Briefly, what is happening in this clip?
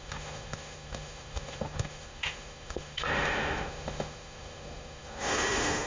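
Soft breaths through the nose of a man nosing a glass of whisky.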